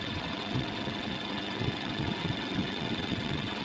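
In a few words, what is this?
sewing machine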